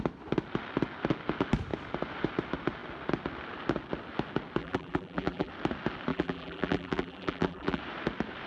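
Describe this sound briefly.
Fireworks crackling.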